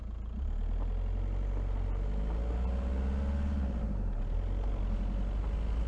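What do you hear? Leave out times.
Car driving on a gravel road.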